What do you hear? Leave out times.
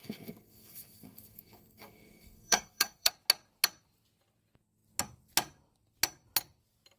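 Hammer blows on a metal punch set against the stuck gland nut of a backhoe hydraulic cylinder held in a vise, struck to drive the nut round.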